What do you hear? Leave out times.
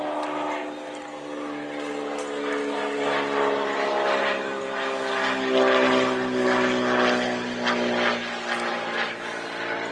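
A propeller aircraft flying over.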